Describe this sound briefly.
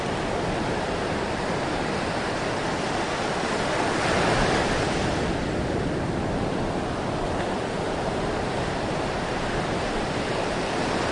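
Ocean surf.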